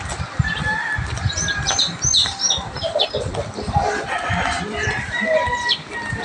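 Village chickens and roosters crowing and clucking, with a run of short high bird chirps about one and a half to two and a half seconds in, over irregular low thuds.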